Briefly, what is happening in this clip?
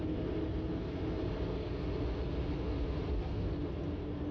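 On board a Scania N230UD OmniCity bus under way: its engine and transmission run steadily with a whine that drifts in pitch as road speed changes.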